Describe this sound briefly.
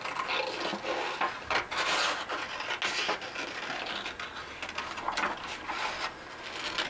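Scissors cutting through tan construction paper in a run of irregular snips, the paper rubbing and rustling as it is turned to follow the traced outline.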